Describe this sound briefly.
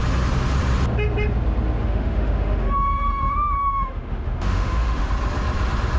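MSRTC bus on the move, its engine and road noise a steady low rumble.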